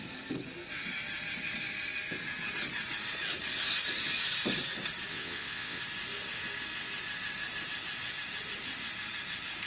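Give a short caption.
K'nex roller coaster's motor-driven lift running: a steady whir with plastic clatter that starts abruptly at the outset.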